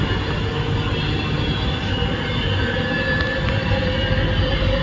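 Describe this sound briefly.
Avanti West Coast Class 390 Pendolino electric train running on curved track, with steady wheel squeal over the running noise.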